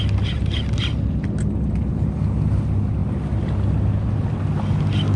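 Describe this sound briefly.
Steady low hum of a boat engine running.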